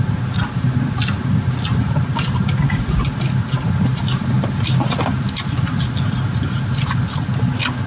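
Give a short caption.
Calf eating barley from a metal creep feeder trough: faint, irregular crunching and sharp clicks of grain and muzzle against the metal, over a low steady rumble.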